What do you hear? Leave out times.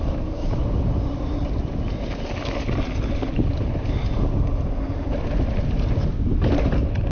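Trail ride heard from the rider.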